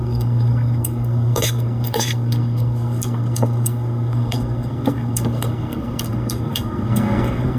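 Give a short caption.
Metal spoon and fork clinking and scraping against a ceramic plate while eating rice, many sharp irregular clicks over a steady low hum.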